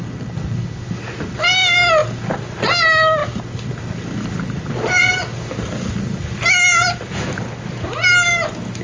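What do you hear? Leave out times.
A kitten meowing repeatedly.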